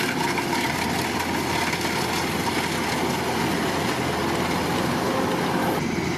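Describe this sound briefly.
Kubota DC-105X combine harvester running close by, its diesel engine and machinery making a steady, dense mechanical noise.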